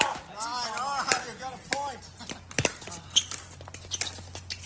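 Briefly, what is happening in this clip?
Pickleball rally.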